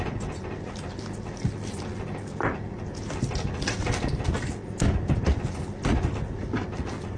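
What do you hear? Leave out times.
Chef's knife cutting up a raw whole chicken on a plastic cutting board.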